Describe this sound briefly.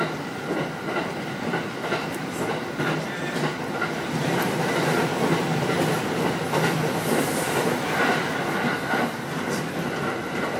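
Sōbu Line Rapid commuter train running along the track, heard from inside at the front.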